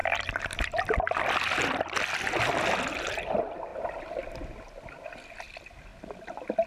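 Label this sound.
water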